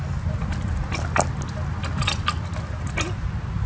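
A peavey's steel hook and spike working a log and the log rolling over gravel: a few short knocks and crunches, the sharpest about one and a half seconds in, over a steady low rumble.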